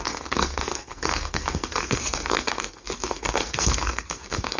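Irregular crackling and rustling with low rumbles now and then: handling and wind noise on a handheld recording microphone.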